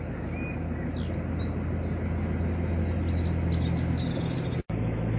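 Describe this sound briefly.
Narrowboat's engine running steadily under way, a low hum.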